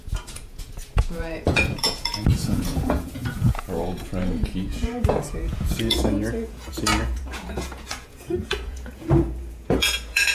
el bruncho
brunch at the ranch oakland california urban garden local food organic goodness friends love happy times !!!
California, United States of America